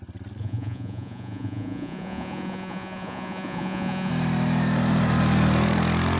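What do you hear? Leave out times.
CFMoto CForce 550 ATV's single-cylinder engine revving up and down again and again as it churns its tyres through deep snow on a climb.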